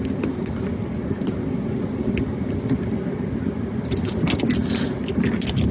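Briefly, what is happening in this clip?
Lego Technic plastic pieces being handled and pressed together: faint, scattered small clicks and light rattles.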